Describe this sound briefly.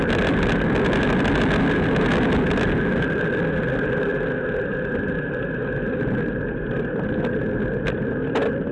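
Wind buffeting and tyre-on-asphalt rumble at a camera mounted on a road bicycle riding fast in a race bunch, loud and steady.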